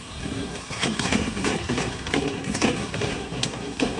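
A steel spatula stirring and scraping a spice paste as it fries in bubbling oil in a metal kadai, with irregular clicks and scrapes from about a second in.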